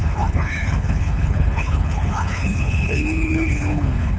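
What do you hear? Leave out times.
Pickup truck engine running steadily at low revs close by, under shouts and chatter of people around it.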